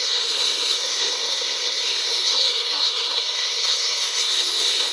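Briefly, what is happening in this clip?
Angle grinder with a thin cut-off disc cutting a steel bar: a steady motor whine over a grinding hiss.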